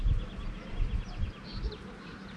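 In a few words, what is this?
wind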